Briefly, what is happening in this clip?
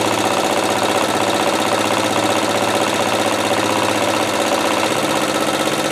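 A portable generator's engine being cranked with its pull-cord starter, about six pulls.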